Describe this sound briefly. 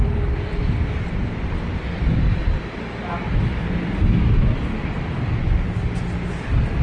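City street ambience: a steady hum of traffic and engines, with passers-by talking.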